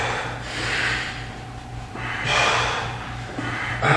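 Forceful breathing from a man lifting a barbell in a close-grip bench press: three hard breaths about a second or more apart, in time with the reps. A faint steady hum lies underneath.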